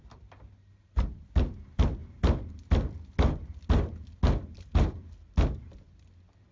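Ten sharp taps, about two a second, on the seized sliding-door hinge pivot of a 1977 VW Type 2 bus, tapping the frozen pivot to work it loose.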